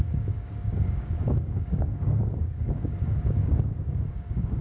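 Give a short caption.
Rocket engine of a SpaceX reusable test rocket firing at liftoff, played from a video over a hall's loudspeakers.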